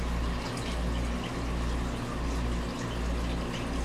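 Water running and circulating in a frog tank, a steady trickling hiss over a low hum that pulses about every three-quarters of a second.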